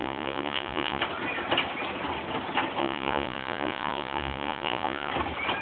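Hotpoint WMUD962P front-loading washing machine in its cotton main wash, the drum tumbling a wet load: an irregular run of clicks, knocks and splashes as laundry and water drop inside the drum.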